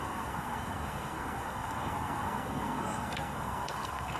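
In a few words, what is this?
ambient noise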